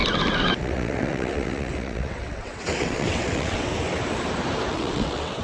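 Ocean surf washing steadily onto the beach, with wind buffeting the microphone. A brief burst of clicks at the very start.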